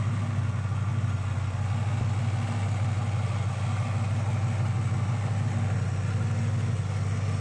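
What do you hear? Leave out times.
Chevrolet El Camino's carbureted V8 idling steadily, heard up close with the hood open.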